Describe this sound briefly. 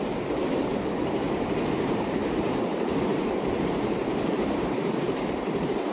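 A red Meitetsu electric train passing on a nearby track.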